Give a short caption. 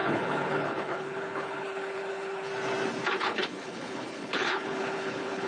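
B-36 cockpit toggle switches clicking.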